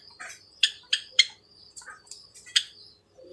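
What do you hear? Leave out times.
White Java sparrows making short, sharp chirping calls in quick bursts.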